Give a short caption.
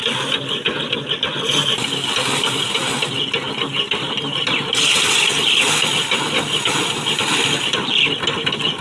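Pedal-driven drum paddy thresher running: the spinning drum rattles and whirs continuously as rice bundles are held against it, with grain and straw spattering off the drum and its cover.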